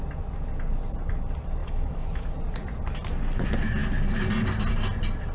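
Trading cards and plastic card holders being handled on a table: scattered light clicks, then a denser run of clicks and scratchy rustling about halfway in that fades near the end.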